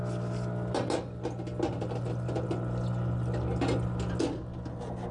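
Parts-washer pump running with a steady hum while cleaning fluid streams from its flexible nozzle. A green scouring pad scrubs brake pad hardware, with several sharp clicks and knocks as the metal parts are handled in the tub.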